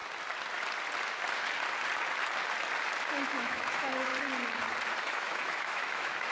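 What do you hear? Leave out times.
Audience applauding.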